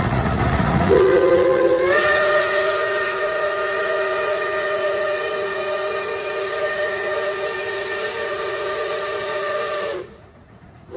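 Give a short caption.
Steady loud rushing hiss from a working geared steam locomotive.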